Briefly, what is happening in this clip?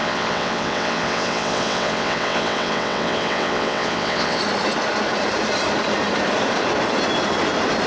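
Empty intermodal spine cars rolling past, their steel wheels running steadily over the rails with a clattering beat and a faint, on-and-off high-pitched wheel squeal.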